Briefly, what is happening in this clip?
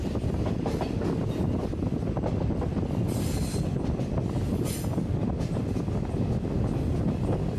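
Passenger train running along the track, heard from an open coach doorway: a steady rolling rumble of wheels on rails with a few short, high-pitched wheel squeals as the train takes a curve.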